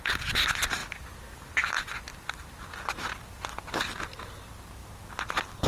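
Crackling, rustling handling noise on the quadcopter's onboard camera microphone as the quad is picked up, carried and turned over in the hand, with its motors off. The sound comes as irregular bursts of clicks and rubbing.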